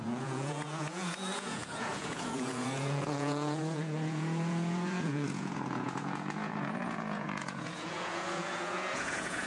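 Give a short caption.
Ford Fiesta R5 rally cars' turbocharged four-cylinder engines accelerating hard through the gears: the pitch climbs and drops sharply again and again at each upshift as the cars come through corners and pass close by.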